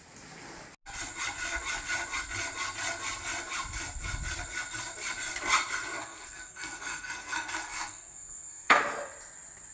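Rapid, rhythmic back-and-forth scraping strokes, several a second, from hand-tool work on a steel rebar mesh; they stop a little before eight seconds in. A single sharp knock follows, over a steady high insect trill.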